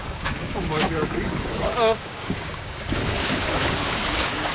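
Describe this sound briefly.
Wind buffeting the microphone over boat and sea-water noise while a hooked striped bass is reeled to the boat.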